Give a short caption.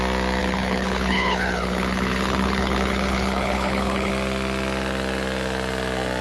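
Diesel tractor engines held at high revs under full load, making a loud, steady drone as two tractors pull against each other in a chained tug-of-war.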